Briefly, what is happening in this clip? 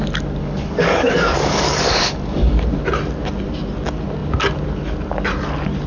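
A man chewing and biting fried chicken pieces and rice.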